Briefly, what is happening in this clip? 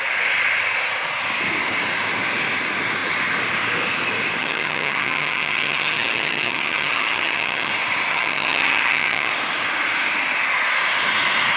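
Turbofan engines of jet airliners running on the ground, among them an Emirates SkyCargo Boeing 777 freighter.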